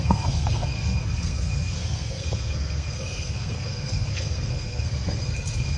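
Outdoor ambience: a steady, high-pitched insect drone over a low rumble, with a few faint clicks about half a second to half a second in.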